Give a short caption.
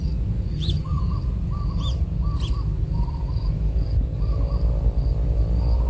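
Birds chirping in short, sharp, irregular calls over a steady high insect drone.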